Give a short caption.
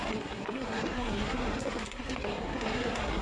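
Mountain bike rolling along a narrow dirt and stony singletrack: tyre noise on gravel with frequent clicks, knocks and rattles from the bike, and wind on the microphone.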